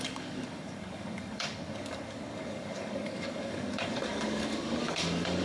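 Pieces of scrap wood knocking and clattering as they are pushed into a hot wood-fired train kiln's side stoke hole: a few sharp, separate knocks, with a faint low wavering hum underneath in the second half.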